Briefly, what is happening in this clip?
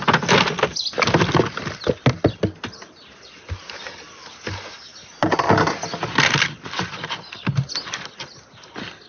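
Sliced potatoes tipped from a plastic bowl onto a paper-lined metal baking tray and spread out by hand: light clattering of slices and crinkling paper, in several bouts with quieter stretches between.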